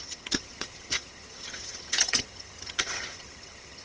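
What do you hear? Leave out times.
Young moose feeding at a salt lick and shifting their hooves in snow close to the trail camera: quiet, scattered crunches and clicks.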